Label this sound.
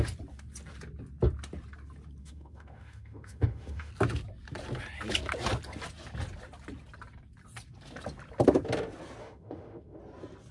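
boat knocks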